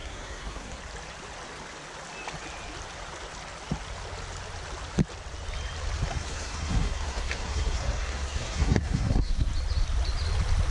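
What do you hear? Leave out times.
Flowing water of the Sheepscot River's west branch.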